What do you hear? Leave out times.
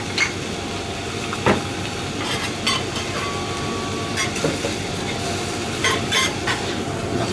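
Chateaubriand fillet steak sizzling on a hot teppanyaki griddle, with scattered light clicks and taps.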